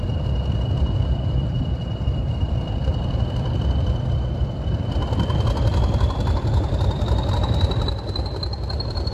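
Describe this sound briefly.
Class 40 diesel locomotive D213 pulling away under power.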